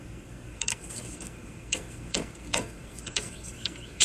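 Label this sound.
screwdriver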